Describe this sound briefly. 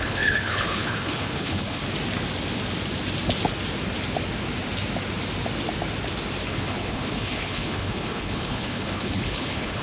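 Steady rain falling on wooden floorboards, with scattered ticks of single drops.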